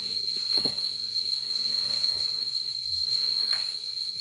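Cicadas shrilling in one steady, loud, high-pitched tone, with a few knocks.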